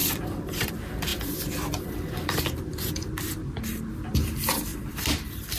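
Tarot cards being handled and shuffled: faint scattered rustles and soft card flicks, with a few sharper taps near the end.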